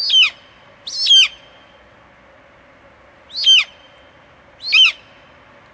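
Bald eagle calling: five short, high-pitched notes, each falling in pitch, spaced one to two and a half seconds apart, over a faint steady hiss.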